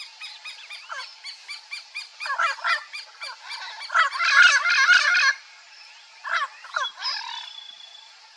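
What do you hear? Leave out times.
Turquoise-fronted parrots (Amazona aestiva) calling. A quick run of short repeated notes builds into bursts of harsh squawking chatter.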